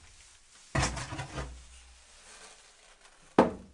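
A lightweight foam-core cabinet door swung open and closed on homemade hinges. It knocks against its frame about a second in and again, more sharply, near the end, with soft rubbing and creaking between the knocks.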